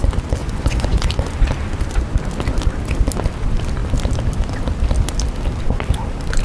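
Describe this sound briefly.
Crackling wood fire: irregular sharp pops and snaps over a soft hiss.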